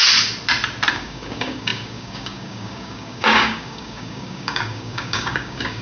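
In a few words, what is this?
plastic blocks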